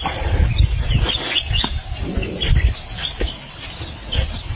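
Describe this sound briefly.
Morning jungle sounds: short bird chirps over a steady high insect drone, with irregular low thumps and rustles as an Asian elephant moves close by.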